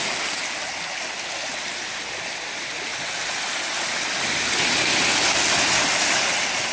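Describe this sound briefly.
Small Mediterranean waves washing in over a pebble shore.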